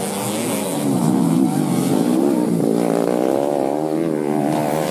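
Several underbone (bebek) racing motorcycles revving hard on a dirt grasstrack. Their engine notes overlap and rise and fall as the riders work the throttle, loudest about a second in.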